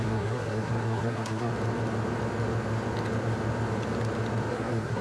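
Steady low electrical hum with a hiss, unchanging throughout, with a few faint ticks.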